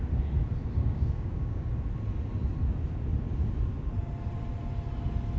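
Steady low rumble and hiss on a Shinkansen station platform, with faint steady humming tones joining about four seconds in.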